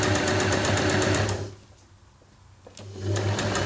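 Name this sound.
sewing machine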